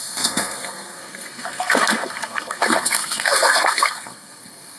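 Water splashing and sloshing close by in a run of irregular bursts lasting about two and a half seconds, as a fish hooked on a fly rod is brought alongside a float tube.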